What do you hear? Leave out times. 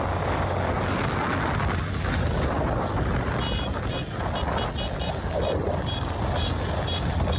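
Motorcycle engine running steadily while riding, with a rushing noise that swells a few times.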